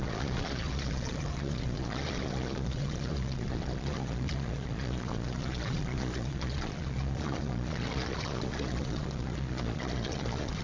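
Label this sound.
boat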